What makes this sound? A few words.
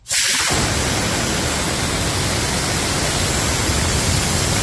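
air compressor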